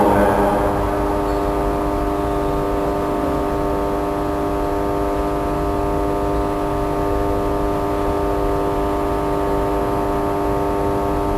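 Church organ holding one soft, steady chord of several tones.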